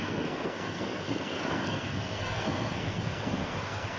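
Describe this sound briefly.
A Boeing 777-300ER's twin GE90 turbofan engines at takeoff thrust as the jet rolls away down the runway: a loud, steady rumble.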